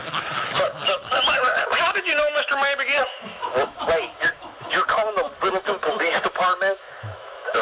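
Speech only: men talking back and forth on a recorded telephone call.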